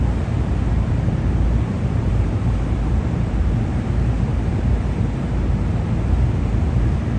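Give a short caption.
A steady low rumble with an even hiss over it and no distinct events: city noise around rooftop exhaust stacks and ventilation equipment.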